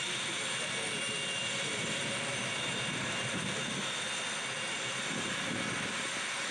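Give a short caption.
Steady whine of an aircraft turbine: several high tones held evenly, over an uneven low rumble.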